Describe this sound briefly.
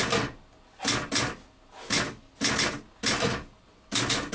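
Typing on a keyboard.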